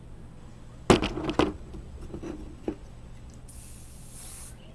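Garnier aerosol hairspray hissing in one short burst of about a second, near the end. A few sharp handling knocks come about a second in, the loudest sounds here.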